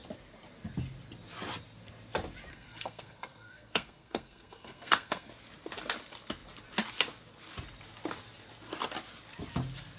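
Cardboard trading-card box being opened and handled by hand: a run of sharp clicks, taps and scrapes of cardboard and wrapping, with soft thumps on the table about half a second in and again near the end.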